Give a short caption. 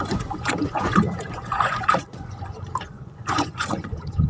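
Sea water sloshing and splashing against the hull of a small outrigger boat, uneven with scattered small slaps.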